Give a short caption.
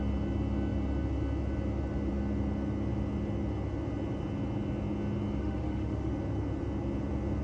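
Boeing 757-200's Rolls-Royce RB211-535E4B turbofan engines running steadily during the climb after takeoff, heard inside the cabin as a constant jet roar with a steady whine.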